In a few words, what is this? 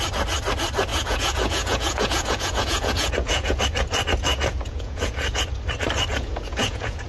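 hand saw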